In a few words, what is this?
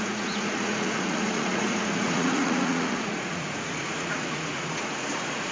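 engine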